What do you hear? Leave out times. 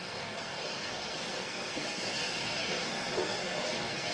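Steam locomotive whistle blowing a chord in two blasts.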